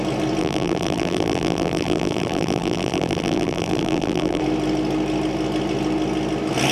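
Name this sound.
car exhaust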